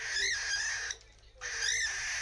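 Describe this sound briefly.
Weaned cockatiel giving chick-like food-begging calls: harsh, raspy bouts broken by short pauses, with a few brief chirps mixed in. It has regressed to baby begging to be fed soaked millet.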